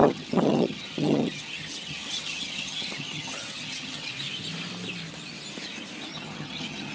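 Rhythmic thumps about twice a second, as of a person running with the camera, stopping about one and a half seconds in; after that, birds chirping in the background.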